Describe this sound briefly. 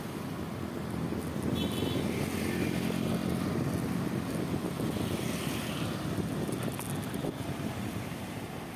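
Road traffic noise: vehicle engines and tyres running continuously.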